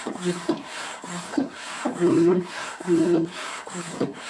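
Hand-operated stand pump stroking steadily, about two strokes a second, each with a rush of air and a short low hum, as it inflates the side chamber of an inflatable kayak.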